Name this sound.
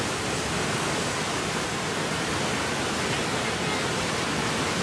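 waterfall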